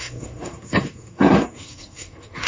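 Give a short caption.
Plastic clicks and knocks as a ribbon roll and take-up core are fitted onto the spindles of a Zebra ZD621 thermal transfer label printer.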